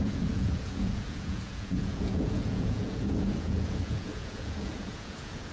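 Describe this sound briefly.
Thunderstorm with steady heavy rain throughout.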